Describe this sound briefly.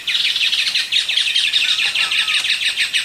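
A dense chorus of birds chirping rapidly and without a break.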